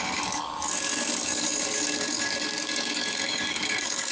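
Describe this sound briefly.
Wood lathe running while a hand-held turning tool cuts into a spinning wooden bowl blank.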